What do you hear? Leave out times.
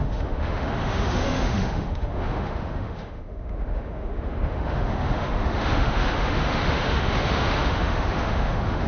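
Wind buffeting the onboard camera microphone of an FPV model aircraft in flight.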